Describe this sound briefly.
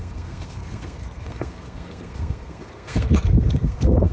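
Footsteps walking on brick paving.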